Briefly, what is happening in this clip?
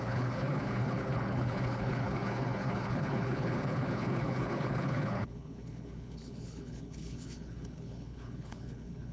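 Emergency light bar running with a steady mechanical whir of its rotator motors.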